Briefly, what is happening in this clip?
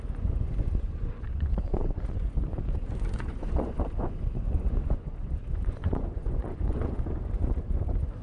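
Mountain bike descending a dirt bike-park trail at speed: steady wind buffeting the camera microphone over the rush of tyres on loose dirt, with frequent clicks and rattles from the bike over bumps.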